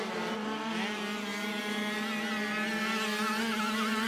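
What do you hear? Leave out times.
Several small 49cc two-stroke dirt bike engines revving hard, their pitch rising and falling as riders accelerate out of turns.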